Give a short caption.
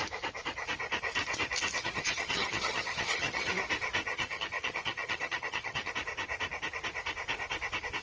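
A dog panting close by in quick, even breaths for the whole stretch.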